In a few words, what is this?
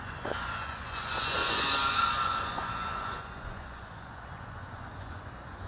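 RC airplane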